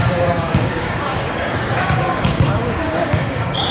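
A volleyball bounced a few times on a hardwood gym floor by the server before his serve, each bounce a sharp slap, with players' voices talking in the background.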